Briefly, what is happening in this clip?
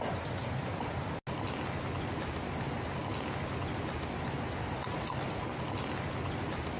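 Steady high-pitched insect drone, like a cricket or cicada chorus, over a low even background hiss.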